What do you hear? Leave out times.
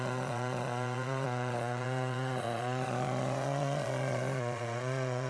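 Two-stroke chainsaw running at high throttle while cutting into a log, its engine pitch sagging and recovering as the chain bites into the wood.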